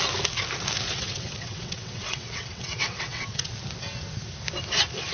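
Chicken breasts sizzling on a wire grill grate over a wood fire, with a metal spatula scraping and clicking against the grate as the meat is moved and turned. A louder scrape comes near the end.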